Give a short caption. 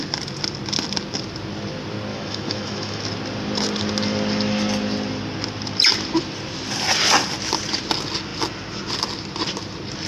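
Woven lashing strap being threaded through a metal wire buckle and drawn along plastic-wrapped cargo: scattered light clicks and rustling.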